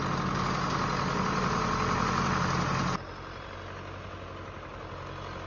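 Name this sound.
tractor engine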